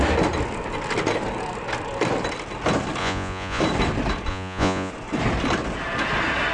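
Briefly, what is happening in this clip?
Plywood factory machinery running, with irregular wooden knocks, cracks and clatter over a continuous mechanical din.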